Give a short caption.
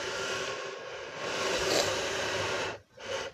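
Plastic Plarail toy track pieces and supports being handled and laid on carpet.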